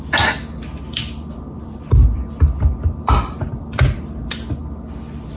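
Kitchen handling clatter: a short scrape or hiss, then a run of irregular knocks and clicks, with two heavier knocks in the middle.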